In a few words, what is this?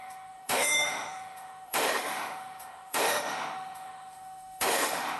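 pistol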